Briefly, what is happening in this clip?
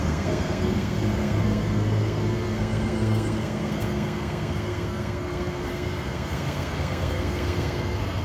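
Steady low rumble of motor traffic with a continuous engine hum.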